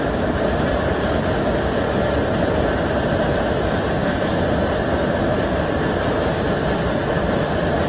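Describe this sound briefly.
Jacquard power looms weaving saree fabric: a loud, steady, rapid mechanical clatter that keeps up without a break.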